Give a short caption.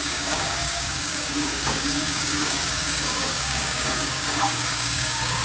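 Chopped onion, tomato and chile sizzling steadily as they sauté in butter in a frying pan, stirred with a wooden spatula.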